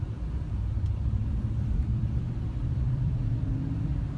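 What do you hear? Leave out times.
A steady low rumble of engine and road noise heard from inside a moving vehicle.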